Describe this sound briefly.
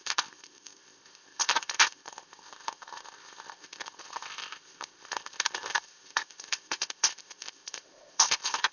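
Small hand tools and metal parts handled while a VHS player's tape transport mechanism is taken apart: a screwdriver and pliers working on the metal chassis, giving irregular clicks and clinks with stretches of scraping.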